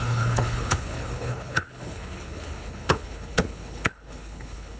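Cleaver chopping roasted duck on a thick wooden chopping block: five or six sharp chops at uneven spacing, the loudest two about three seconds in, half a second apart.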